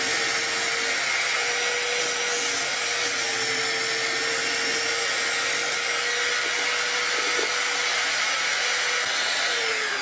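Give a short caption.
Electric drill driving a homemade disk sander, its motor running at a steady pitch while a plywood piece is sanded against the spinning sanding disc.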